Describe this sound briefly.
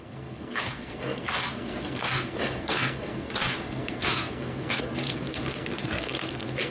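Clear green slime being folded and pressed by hand.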